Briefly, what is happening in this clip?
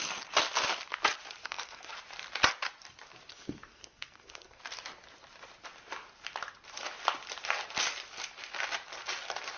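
Wrapping paper crinkling and tearing as a dachshund rips and chews at it with its teeth and paws, in irregular rustling bursts with short pauses.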